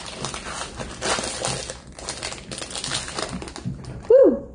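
Foil wrapper of a Pokémon TCG booster pack crinkling and tearing as it is handled and opened, for about three seconds. About four seconds in, a single short, loud cry that falls in pitch.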